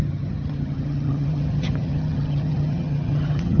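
An engine running steadily at constant speed, a low even hum with a couple of faint clicks.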